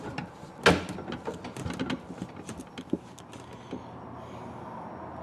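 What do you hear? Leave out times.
A rod grip being forced by hand along a catfish rod blank: scattered creaks, clicks and knocks as it is pushed and twisted.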